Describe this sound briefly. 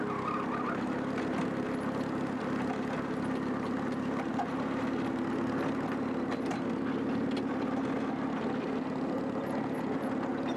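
Engine of a miniature railway locomotive running steadily as it hauls the train along the track.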